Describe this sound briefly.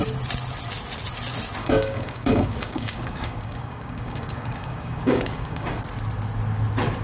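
Mealworms frying in a pan.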